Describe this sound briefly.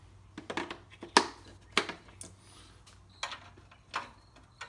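Irregular clicks, taps and knocks of hands and small tools working loose a motorcycle's front fender and its brake-line and speedometer-cable brackets, in scattered clusters over a faint steady low hum.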